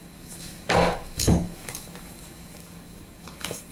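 Deck of tarot cards being handled: a sharp tap about a second in and a second tap half a second later, then a few faint clicks.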